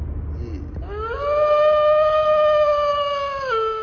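A single wolf howl that rises about a second in to one long, steady note, then drops to a lower pitch near the end and fades. Before it, a low rumble from inside the car.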